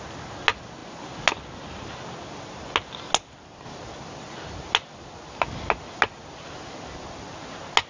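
Wooden mallet striking the spine of a bushcraft knife, batoning the blade through a small wooden peg on a chopping block to trim it down to size. About ten sharp knocks come at uneven intervals, some in quick pairs and threes.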